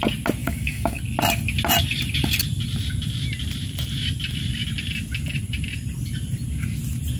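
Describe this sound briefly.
Cleaver chopping lemongrass and herbs on a wooden chopping block.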